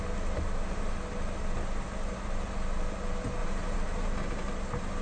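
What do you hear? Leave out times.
Kawasaki W800's air-cooled parallel-twin engine idling steadily at a standstill.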